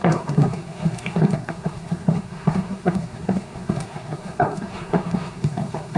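Phillips screwdriver driving a screw into the plastic of a diaper pail: faint, irregular clicks and ticks as the screw is turned in.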